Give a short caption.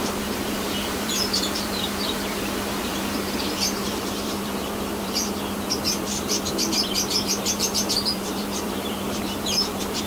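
Small caged parrots chirping in short high calls.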